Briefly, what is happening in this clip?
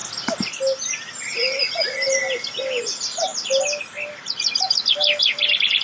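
Bird chorus: several birds chirping and trilling.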